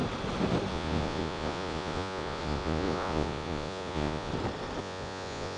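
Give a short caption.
A 150cc motorcycle engine running steadily at road speed, with rushing wind and road noise.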